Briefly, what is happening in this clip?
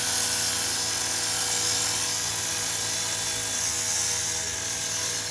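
Gas-powered rotary saw running at full throttle, its cutting blade grinding into the metal side panel of a garbage truck body: a steady engine note under a harsh, hissing grind.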